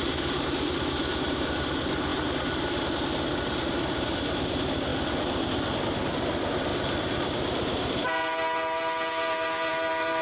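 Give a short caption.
BNSF diesel freight locomotives running with a steady engine drone and rail noise as the train approaches.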